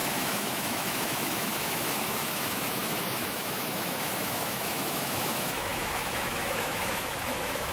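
Water from a small garden stream tumbling over rocks in a little cascade, a steady rushing splash.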